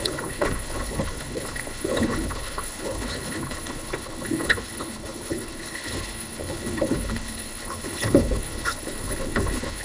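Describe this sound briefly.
Irregular soft clicks, taps and low thumps aboard a small boat drifting on choppy water, with no engine running.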